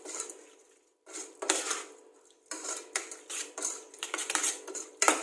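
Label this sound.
spatula and pot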